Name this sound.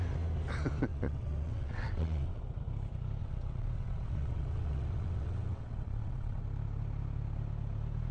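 motorcycle engine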